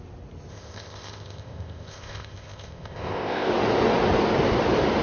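New York subway train running through the station, a loud steady rumble that swells up about two and a half seconds in. Before it there is only low handling noise.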